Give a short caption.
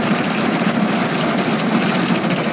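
Automatic car wash at work: water spray and brushes washing over the car body, heard from inside the cabin as a loud, steady noise.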